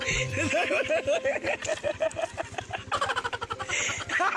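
A man laughing hard and uncontrollably, a rapid cackle of short high 'ha' bursts about five a second, with a brief break about three seconds in.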